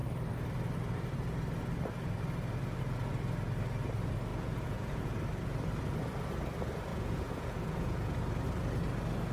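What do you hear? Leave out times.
A slowly moving vehicle's steady low running drone with road noise, heard from on board.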